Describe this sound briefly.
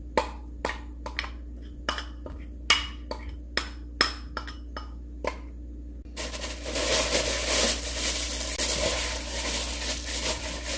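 Metal spoon clinking and scraping against a glass bowl while stirring a thick chili-paste sauce and scraping it out onto sliced pork.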